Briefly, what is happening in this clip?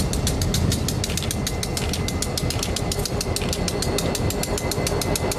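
Diesel-electric locomotive engine running close by with a steady, rapid pulsing throb as the locomotive creeps along the track.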